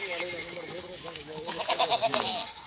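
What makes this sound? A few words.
goat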